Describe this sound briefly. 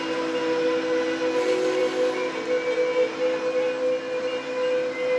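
Amtrak California Zephyr passenger train rolling in and braking.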